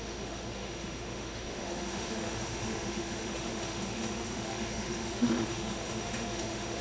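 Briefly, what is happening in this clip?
Steady hum of workshop machinery.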